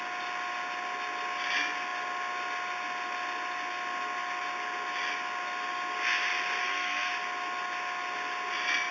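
Tube-drawing machine running, its drawing drum turning: a steady mechanical whine with two held tones over a constant rushing noise. Brief louder hissing surges come four times, a few seconds apart, the longest lasting under a second.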